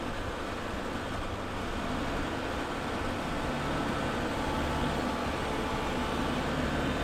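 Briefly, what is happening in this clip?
Kubota MX5200 tractor's diesel engine running as the tractor drives, heard from the operator's seat.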